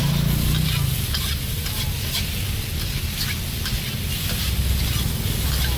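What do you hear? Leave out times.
Noodles stir-fried in a steel wok: a metal ladle and spatula scrape and clack against the pan over a steady sizzle, many sharp taps and scrapes throughout. A steady low rumble runs underneath.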